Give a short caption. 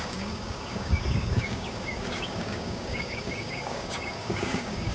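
Hoofbeats of a Swedish Warmblood horse trotting on a sand arena, a run of soft irregular thuds.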